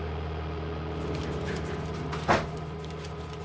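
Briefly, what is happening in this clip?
Steady low drone of a vehicle engine running.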